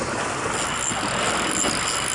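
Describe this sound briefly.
Open fishing boat at sea under way: a steady low rumble of the boat's engine and wind, with sea wash.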